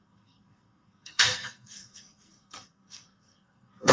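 Kitchen knife chopping ginger and onion on a wooden chopping block: a sharp knock about a second in, then four or five fainter knocks. A louder, longer noise starts near the end.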